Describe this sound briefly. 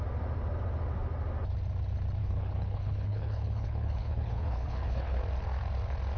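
Single-engine propeller plane's piston engine running at low ground power, heard inside the cabin as a steady low drone.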